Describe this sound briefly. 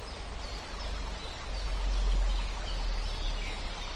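Birds chirping on and off, short high-pitched calls, over a low steady rumble.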